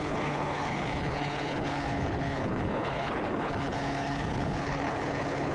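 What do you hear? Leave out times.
50 cc two-stroke engine of a small motorbike or scooter pulling away from a stop.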